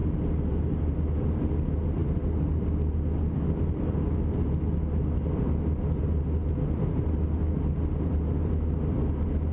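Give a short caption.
Steady cabin noise of an Airbus A320-200 in flight, heard from inside the cabin at a window seat over the wing: engines and rushing air make an even, deep drone that does not change.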